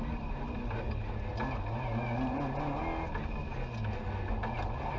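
Rally car engine heard from inside the cabin, its note rising and falling as the car is driven hard through a tight chicane of cones and barriers.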